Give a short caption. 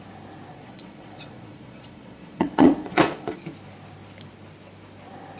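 Grooming scissors trimming hair around a dog's foot: a few light snips.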